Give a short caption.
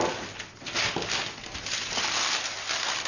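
Irregular crinkling and crackling as stiff shortcrust pastry dough is pressed and rolled out with a rolling pin, the noise coming in uneven rough strokes.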